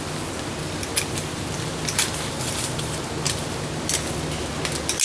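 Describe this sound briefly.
Sharp snips and clicks of a hand tool cutting marks into the bark of medlar tree branches.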